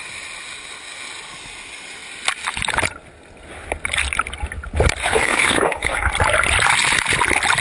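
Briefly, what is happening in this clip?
Water rushing steadily along a water slide.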